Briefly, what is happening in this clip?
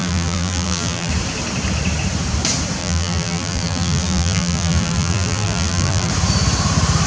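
Steady outdoor background rumble and hiss.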